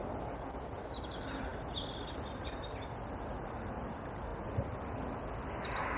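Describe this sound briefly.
Birdsong over a steady rush of flowing river water.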